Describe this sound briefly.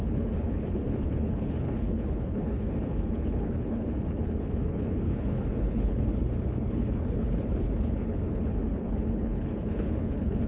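Steady road and engine noise heard inside a car's cabin while driving at road speed: a low rumble with a constant hum.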